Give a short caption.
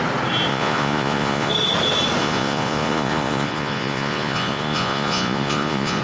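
Busy city road traffic: a steady hum of passing cars and scooters.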